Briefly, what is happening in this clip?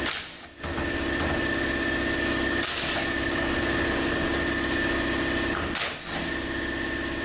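A small electric motor, likely a power tool backing out the transmission pump bolts, runs with a steady hum.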